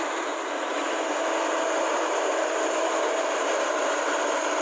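JCB JS205 LC tracked excavator running steadily under hydraulic load as the boom, arm and bucket are raised and swung round.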